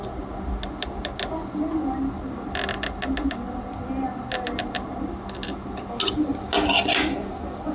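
Small screwdriver clicking and scraping against the trim potentiometers and metal frame of a CD player's laser pickup mechanism while the trimmers are being set: irregular sharp clicks in small clusters, the loudest group about seven seconds in.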